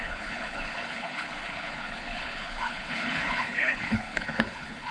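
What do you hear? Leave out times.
Steady engine drone and rush of fire apparatus pumping water through charged hose lines.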